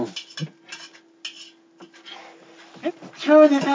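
A metal spoon scraping and clinking against a metal plate of food: a few light, scattered scrapes and taps.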